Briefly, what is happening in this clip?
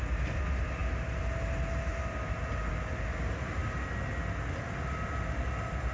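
Nankai 6000-series commuter train running under power up a long gradient, heard from on board near the cab.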